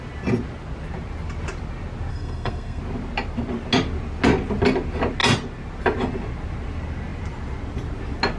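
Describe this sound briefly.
Steel plates of a belt-grinder frame kit being fitted together by hand on a metal welding table: scattered metal clinks and knocks as the pieces slot into place.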